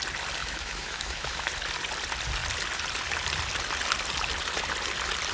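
Steady rushing, crackly hiss with an uneven low rumble underneath.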